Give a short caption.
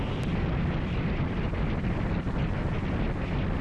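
Wind buffeting the microphone of a three-wheeled motorcycle at road speed, a loud, steady low rumble with the engine and tyre noise buried beneath it.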